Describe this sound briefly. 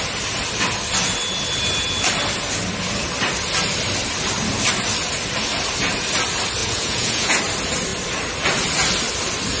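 Automatic PET lid thermoforming and stacking machine running: a steady hiss.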